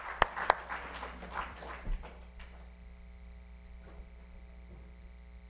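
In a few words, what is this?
clapping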